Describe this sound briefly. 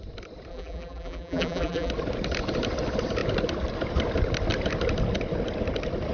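Water noise around a pedal-drive kayak under way, with a low rumble from wind on the microphone.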